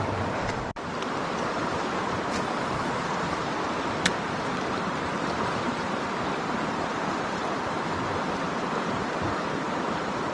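River water rushing over a shallow rocky riffle: a steady, even rush. A single sharp click a little under four and a half seconds in.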